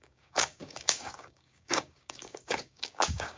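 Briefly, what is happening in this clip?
Glossy slime being squeezed and pressed by fingers.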